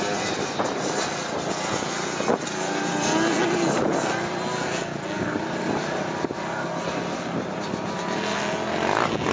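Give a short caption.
Off-road desert race truck's engine working hard as the truck climbs a rocky dirt grade, the engine note rising and falling.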